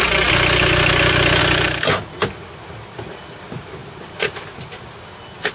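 Volkswagen Golf's engine running, then switched off about one and a half seconds in. A few sharp clicks and knocks follow as the door is opened and someone steps out.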